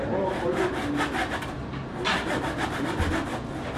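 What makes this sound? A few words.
knife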